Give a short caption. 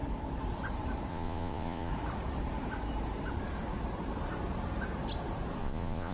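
Eurasian nuthatch pecking at peanuts in their shells: scattered light, irregular taps and ticks, over a steady low background rumble.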